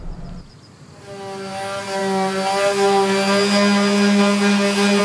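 Electric detail sander running against the rocket's body: a steady, even motor hum with a hiss of sanding, fading in about a second in.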